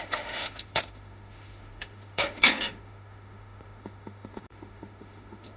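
Small plastic housing parts and a circuit board being handled: a quick run of clicks and light knocks, then a louder scraping rustle about two seconds in, followed by a few faint ticks.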